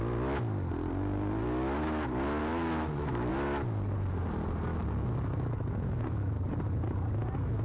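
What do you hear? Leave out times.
Loud single-cylinder engine of a 160 cc pit bike under way, its note rising and falling as it revs and shifts.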